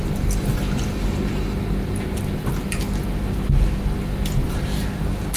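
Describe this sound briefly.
Fingers mixing and scooping curry-soaked rice on a steel plate: soft wet squishing with occasional light clicks against the metal, over a steady low background.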